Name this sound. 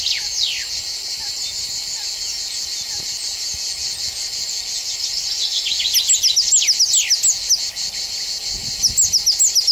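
insects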